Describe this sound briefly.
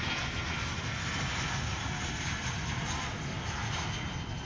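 Jet airliner's engines running on the runway.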